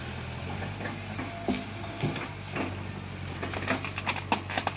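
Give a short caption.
Kobelco Yutani SK045 mini excavator's diesel engine running steadily while its bucket breaks up trees and brush.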